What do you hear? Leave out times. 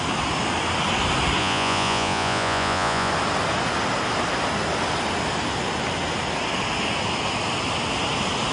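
Steady rush of a mountain waterfall, with turbulent water pouring and splashing.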